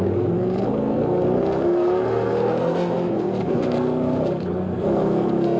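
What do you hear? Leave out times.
Fornasari rally 4x4's engine heard from inside the cabin under hard acceleration. The pitch climbs and drops back again and again as it revs up through the gears and eases for bends, with scattered knocks from the car.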